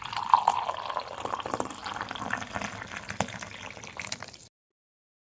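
Hot coffee poured in a steady stream from a glass coffee pot into a mug, splashing and gurgling. The sound cuts off suddenly about four seconds in.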